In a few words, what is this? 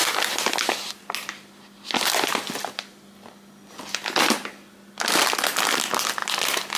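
plastic packaging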